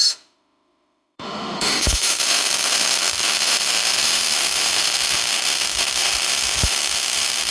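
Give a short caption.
An electric drill running briefly.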